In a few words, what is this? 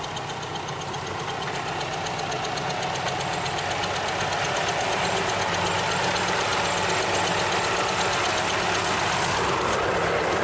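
tractor engine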